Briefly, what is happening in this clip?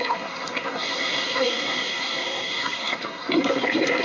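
Scuba regulator breathing heard underwater.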